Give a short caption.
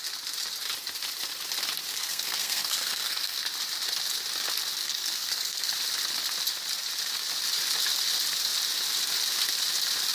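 Hailstones about an inch across pelting a wooden deck together with heavy rain: a dense clatter of countless small impacts over a steady hiss.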